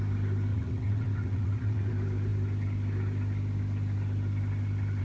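Aquarium pump humming steadily at a low, even pitch.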